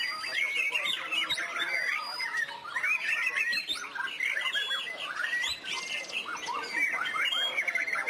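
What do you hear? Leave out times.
Several white-rumped shamas (murai batu) singing at once: dense, overlapping whistles, chirps and rapid trills with no pause.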